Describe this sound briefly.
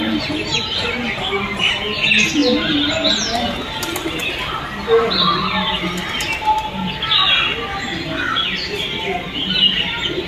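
Many small birds chirping and twittering in a continuous, busy chorus.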